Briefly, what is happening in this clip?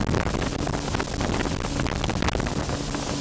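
Jet ski engine running under way, mixed with heavy wind rush on the microphone and water noise.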